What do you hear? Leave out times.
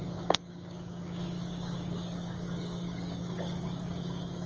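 Steady low hum of a swimming pool's filter pump running.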